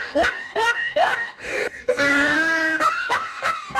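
A person laughing loudly in short repeated rising bursts, about two or three a second, with one long drawn-out note about halfway through.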